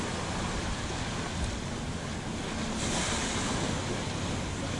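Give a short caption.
Wind on the microphone and water lapping around a small boat, with a low steady hum underneath.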